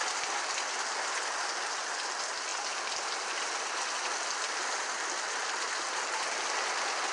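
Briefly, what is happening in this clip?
Heavy rain pouring steadily onto evergreen trees, a dense even wash of falling rain with no let-up.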